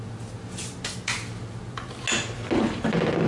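Kitchen utensils handled on a counter: a few light clicks, then louder clatter and knocking in the second half, over a low steady hum.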